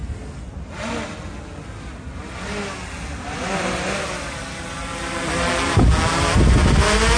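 A motor vehicle's engine approaches and grows louder, its pitch rising as it speeds up, then holds near its loudest while the pitch slowly sinks as it passes. Two short low thumps come at about its loudest point.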